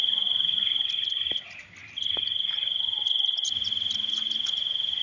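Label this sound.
insect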